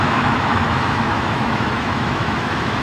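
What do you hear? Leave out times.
Street traffic noise.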